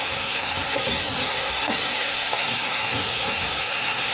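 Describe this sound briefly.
Redmond glass electric kettle heating water, a steady hiss as it works toward the boil, with a few light clicks.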